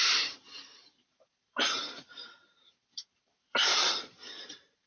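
A man breathing hard, four heavy breaths about two seconds apart: he is out of breath after a set of plank jumps.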